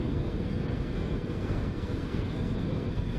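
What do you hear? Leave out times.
Motorcycle running at a steady cruising speed, its engine note holding even, with wind rushing over the on-board camera's microphone.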